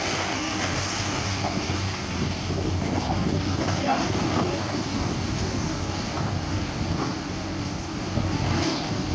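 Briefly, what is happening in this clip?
Caterpillar hydraulic excavator's diesel engine running steadily under load as it demolishes a building, with scattered crashes and clatter of falling concrete and metal debris.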